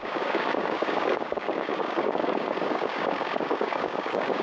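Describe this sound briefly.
The engine and propeller of a single-engine Cessna, heard from inside the cockpit as it taxis: a steady, dense, crackling noise with no clear pitch.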